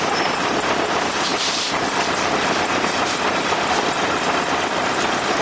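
Heller CNC crankshaft pin-milling machine at work on a crankpin: a steady, even hiss of cutting that does not let up.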